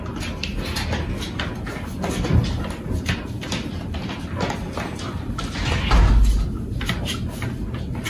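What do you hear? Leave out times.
A litter of young puppies eating together from a shared metal pan and scampering about on a paper-covered floor: an irregular patter of small clicks, scratches and scrabbling.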